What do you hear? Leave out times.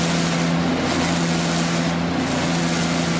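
Log lathe running, its cutter head turning a log round over a steady motor hum.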